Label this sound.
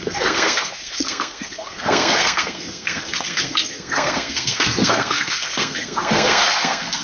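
wading footsteps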